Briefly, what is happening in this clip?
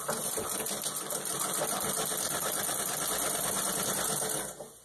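Singer 66-1 treadle sewing machine stitching through six layers of denim. It picks up speed into a fast, even clatter of stitches.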